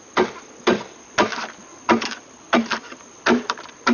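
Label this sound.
knife chopping bamboo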